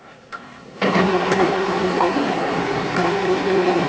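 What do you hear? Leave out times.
A sharp knock.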